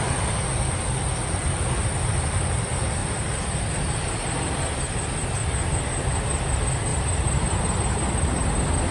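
Boeing 737 airliner's jet engines rumbling steadily as it lands and rolls out along the runway, with a steady high insect trill behind it.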